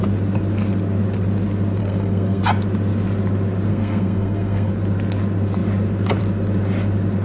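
Metal spoon stirring flour and lukewarm water into a shaggy pizza dough in a glass bowl: soft, faint squishing and scraping, with two light taps of the spoon, over a steady low hum.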